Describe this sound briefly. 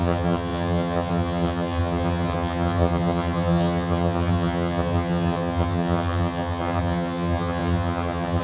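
Heavy diesel engines of logging machines, a 648E skidder and a Deere knuckleboom log loader, running loud and steady.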